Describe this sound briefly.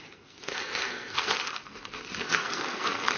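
Plastic postal mailer bag crinkling as it is handled and opened, and a small plastic bag of metal key rings is pulled out, with a few sharp clicks.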